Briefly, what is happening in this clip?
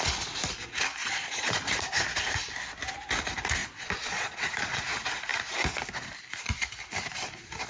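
Paper banknotes and envelopes rustling and crinkling as cash is handled and stuffed into envelopes, with small sharp clicks and taps.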